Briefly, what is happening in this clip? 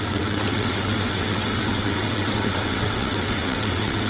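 Computer mouse clicking about a dozen times, sparse and faint, over a steady low room hum.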